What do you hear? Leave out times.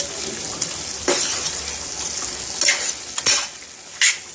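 Metal spoon stirring and scraping chicken pieces in masala around a metal frying pan, over a steady sizzle of frying.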